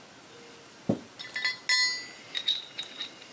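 Steel puller hardware being handled on a workbench: a dull knock about half a second in, then a loud ringing metal clink, followed by several lighter clinks of the nut, washers and threaded rod knocking together.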